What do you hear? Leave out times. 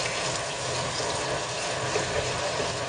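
Hot oiled wok sizzling with a steady hiss. Sliced beef is tipped in and stirred with a spatula, which adds light scraping and clicks.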